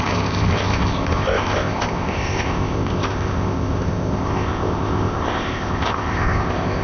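Steady low rumble of wind on the camera microphone, mixed with a lorry's diesel engine running as it moves slowly along the dirt track.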